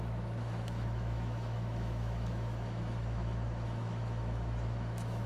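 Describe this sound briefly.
Steady hum of a window air conditioner running.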